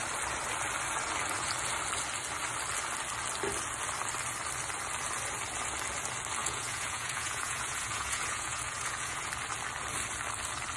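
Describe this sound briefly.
Onions, garlic and capers sizzling in oil in a stainless steel frying pan as tomato sauce goes in: a steady crackling hiss.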